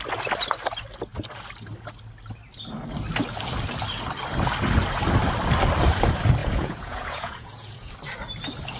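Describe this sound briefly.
Bicycle and its box trailer being ridden through a shallow stream, the wheels churning and splashing through the water.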